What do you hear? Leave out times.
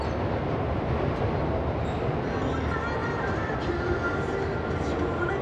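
Busy city street ambience: a steady wash of traffic and rail noise with passers-by's voices.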